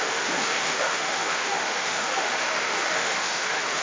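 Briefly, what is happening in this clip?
Steady rain falling on a cruise ship's mostly metal balcony, the drops rattling on the metal: a dense, even hiss with many small ticks.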